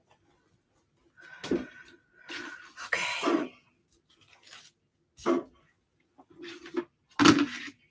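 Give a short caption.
Scattered short clicks and knocks from hands working at a craft table, as scissors trim the tails of a wired ribbon bow and the pieces are handled and set down. There are about half a dozen separate sounds with near silence between them.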